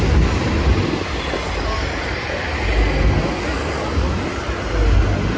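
Blackpool heritage railcoach tram no. 631 running past on the street tramway, a steady low rumble with a hiss over it.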